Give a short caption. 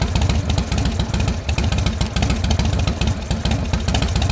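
2006 Big Dog Ridgeback chopper's carbureted 117 cubic inch S&S V-twin idling steadily through its Supertrapp exhaust.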